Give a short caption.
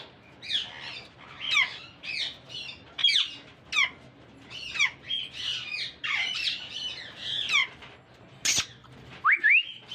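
Aviary parakeets, plum-headed parakeets among them, calling: a steady run of short, sharp squawks and chirps.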